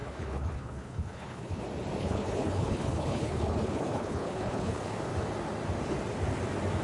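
Sea surf: small waves breaking and washing up a sandy beach in a steady rushing wash that swells louder about one and a half seconds in.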